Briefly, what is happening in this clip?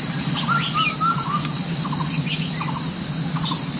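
A bird calling over and over.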